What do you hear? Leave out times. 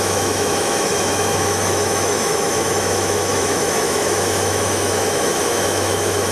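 Helicopter cabin noise in flight: a steady rush of engine and rotor noise.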